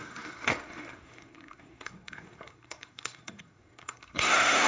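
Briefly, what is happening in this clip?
Dyson cordless stick vacuum running on carpet.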